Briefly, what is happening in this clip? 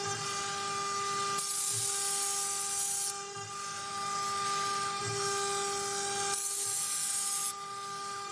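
CNC router spindle running with a steady high-pitched whine while its small end mill cuts a pocket around raised letters in a wood board. Three short bursts of louder high hiss come as the cutter bites.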